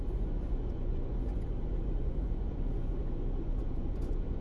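Car engine running, a steady low rumble heard from inside the cabin, starting a moment in.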